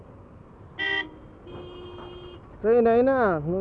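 Vehicle horns honking in road traffic: a short, loud toot about a second in, then a longer, quieter steady horn tone, over the low rumble of traffic. A man's voice comes in near the end.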